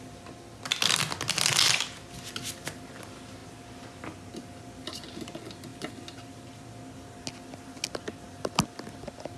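Tarot deck shuffled, with a dense burst of riffling cards about a second in, then scattered light clicks and taps as the cards are handled and set down on the cloth. A faint steady hum runs underneath.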